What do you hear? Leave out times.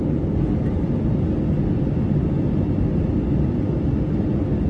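Jet airliner cabin noise in flight: a steady low rush of engine and airflow noise heard inside the cabin, with a few faint clicks.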